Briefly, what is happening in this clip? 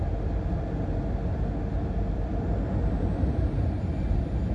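Heard over the wing inside the cabin of a Boeing 737-300: its CFM56-3B2 turbofan engines running with a steady, heavy low rumble as the airliner rolls on the ground.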